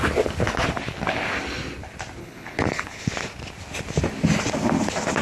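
Handling noise: irregular light knocks, clicks and rustles, with one sharper knock about two and a half seconds in.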